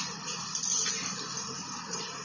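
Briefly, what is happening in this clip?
Dried red chillies frying in hot ghee and oil in an iron kadai: a light sizzle with irregular crackles and pops.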